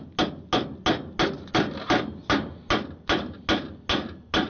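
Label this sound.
hammer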